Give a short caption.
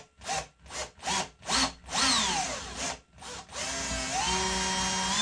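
Cordless drill-driver run in short trigger blips.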